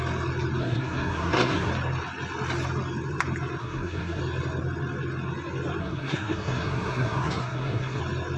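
Tractor diesel engine running steadily as it works a rear-mounted backhoe digging soil, with a couple of brief clicks about one and three seconds in.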